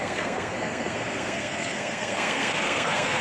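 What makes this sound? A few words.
flowing water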